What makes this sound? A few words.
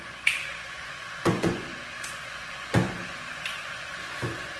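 finger snapping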